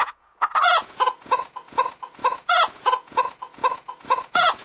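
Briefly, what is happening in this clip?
Chicken clucks sequenced into an even rhythm like a novelty chicken-sound track.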